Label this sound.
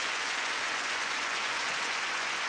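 audience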